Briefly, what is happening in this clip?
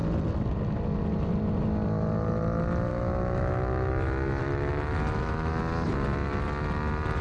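Sportbike engine under hard riding on a race track, pitch climbing through each gear and stepping down at the shifts.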